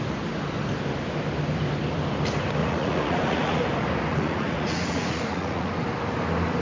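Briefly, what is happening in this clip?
Busy city road traffic.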